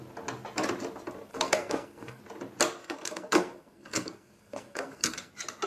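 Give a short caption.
Irregular plastic clicks, knocks and rattles as the white plastic cover panel of a Singer Promise 1408 sewing machine is handled and pressed into place against the machine's plastic housing.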